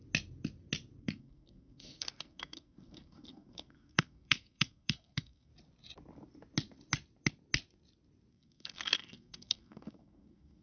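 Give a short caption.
Knife scraping the scales off a whole raw fish lying on a metal tray: quick series of four to six sharp scraping strokes, with short pauses between the series.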